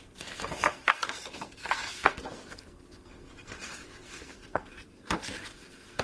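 Large hardcover book being opened and its pages turned by hand: paper rustling and flapping, with several sharp taps.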